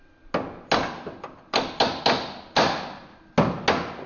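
Hammer blows on the metal underside of a VW T3 bus, about eight sharp, irregularly spaced strikes, each ringing briefly. They are knocking at suspension bolts rusted into their bushings.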